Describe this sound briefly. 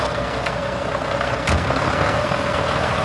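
Scania 93M 210 truck's diesel engine running at steady raised revs while its hydraulic tipping frame moves the tipped body.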